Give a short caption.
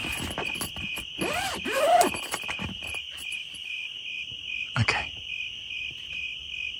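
Steady chorus of crickets chirping in a high, pulsing trill.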